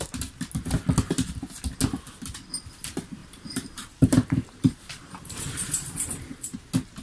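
Puppies' claws clicking and pattering on a hard tile floor, in quick irregular ticks.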